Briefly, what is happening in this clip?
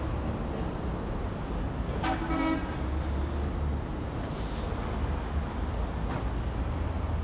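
Heavy road traffic rumbling steadily.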